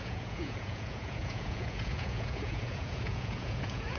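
Shallow creek rushing and splashing over rocks and boulders, a steady watery hiss.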